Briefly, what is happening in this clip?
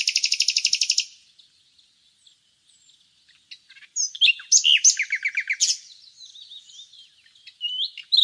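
Nightingale singing.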